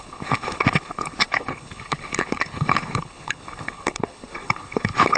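Irregular knocks and rustling from a body-worn camera being jostled as its wearer moves about, with scattered footsteps on artificial turf. There is a cluster of louder knocks about five seconds in.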